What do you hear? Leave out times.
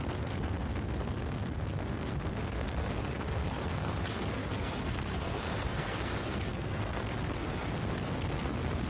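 Loud, steady wind buffeting on the microphone over the low rumble of a vehicle's road and engine noise while driving at speed.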